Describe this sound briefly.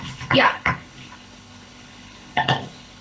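Stone pestle pounding chillies, onions and garlic in a heavy stone mortar.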